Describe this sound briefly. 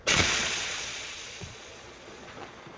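A panelled wooden door slammed shut: a short click.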